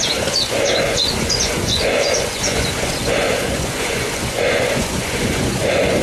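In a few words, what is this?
breathing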